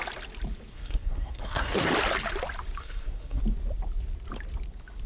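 Lake water sloshing and splashing in a landing net alongside the boat as a muskie is handled in it, in two short bursts about two seconds apart.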